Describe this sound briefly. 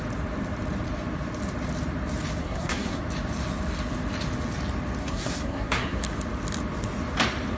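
Steady low machine hum.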